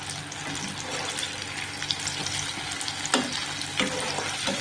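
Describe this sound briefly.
Eggplant pieces sizzling steadily as they fry in hot oil in a ceramic wok, with sharp clicks of metal tongs and a wire strainer against the pan as the pieces are turned and lifted.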